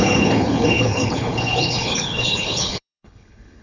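Birds chirping over a low outdoor rumble, with a high steady tone that repeats at an even pace. About three seconds in the sound cuts out and turns much quieter, leaving a few faint chirps.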